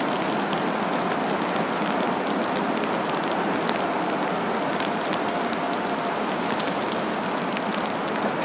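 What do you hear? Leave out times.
Steady outdoor background hiss with faint scattered ticks, even in level throughout.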